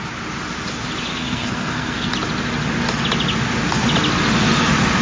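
Outdoor background: short bursts of rapid high chirps, about one burst a second, over a steady low hum that slowly grows louder, with a single sharp click about four seconds in.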